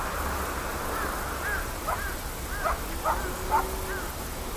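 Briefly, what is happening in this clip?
Steady outdoor background hiss.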